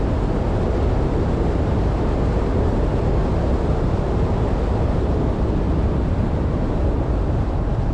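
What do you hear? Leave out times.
Steady wind noise on the microphone mixed with road noise from a vehicle travelling along a paved road, an even low rush with no changes.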